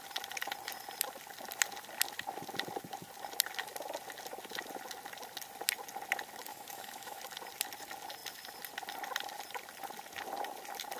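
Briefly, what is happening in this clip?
Underwater on a coral reef: a dense, irregular crackle of sharp clicks, the reef crackle typical of snapping shrimp, over a steady hum.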